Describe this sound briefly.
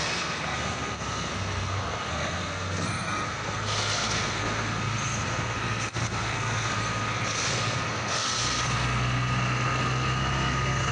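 Diesel engines of container trucks running at low speed as they maneuver, with a steady high whine and a few short air-brake hisses.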